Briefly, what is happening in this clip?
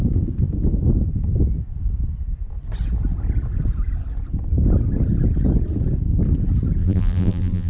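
Wind buffeting the microphone.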